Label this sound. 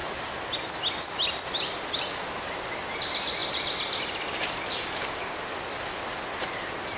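birds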